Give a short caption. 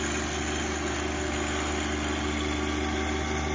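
Compact John Deere loader tractor's engine running steadily while it pushes a floating dock into the pond, its note shifting a couple of times.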